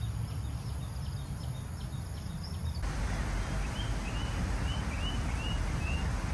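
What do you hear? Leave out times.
Birds chirping over a steady low wind rumble on the microphone.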